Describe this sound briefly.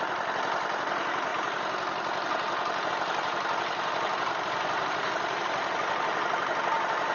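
Portable drum concrete mixer's small single-cylinder stationary engine running steadily.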